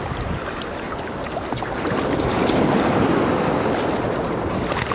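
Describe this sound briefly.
Sea water lapping and splashing against a sea kayak's hull as it is paddled toward a beach.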